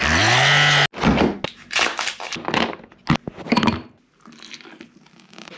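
A small handheld electric frother whirs in a glass of coffee for about a second, rising in pitch as it spins up, then cuts off abruptly. It is followed by a series of sharp clinks and knocks of a spoon and glass.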